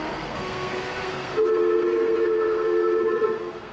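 Loud, steady two-note signal tone on a Disney Resort Line monorail platform beside the stopped train. It starts about one and a half seconds in and holds for about two seconds before cutting off. Before it there is only the station's steady background sound.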